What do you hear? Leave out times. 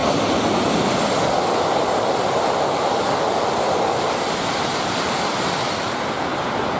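E5+E6 series Shinkansen (Hayabusa coupled with Komachi) running past on the near track.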